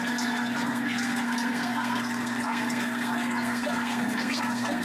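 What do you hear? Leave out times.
Oil pastel scratching and rubbing across drawing paper in continual colouring strokes, over a steady low hum.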